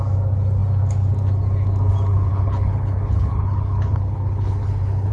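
A steady low rumble with a faint hazy background above it, constant throughout.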